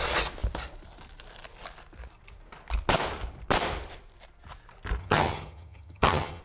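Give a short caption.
Pneumatic roofing nail gun firing into asphalt shingles.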